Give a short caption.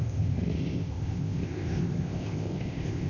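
Motorcycle and tricycle engines running in street traffic close by, a steady low rumble.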